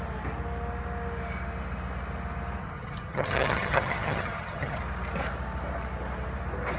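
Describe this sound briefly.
A Kobelco excavator's engine running, with a whine that dips and shifts in pitch as it works. The rotten timbers of an old barn crack and splinter under it.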